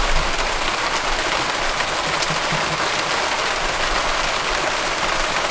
Soundscapes > Nature
Rain falling onto concrete and plastic covers
Rain falling onto concrete and plastic garden furniture covers. Initially heavy, easing off for a bit then coming back for a second heavy burst, tailing off to a alight drizzle with louder drips and splashes. Recorded with Tascam DR-40X.